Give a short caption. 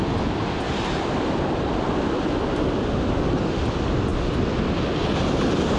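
Ocean surf washing against a rocky shore, with wind rumbling on the microphone.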